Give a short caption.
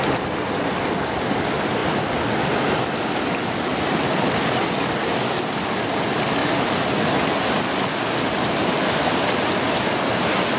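Whitewater rapids of the Yellowstone River rushing over and around boulders, a steady, unbroken rush of water.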